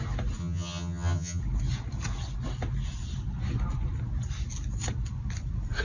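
A short piano phrase ends in the first half-second. After that there is faint room noise with scattered light rubbing and scratching clicks.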